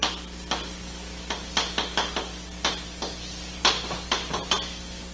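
Chalk writing on a chalkboard: an irregular series of short taps and clicks as the strokes are made, over a steady low electrical hum.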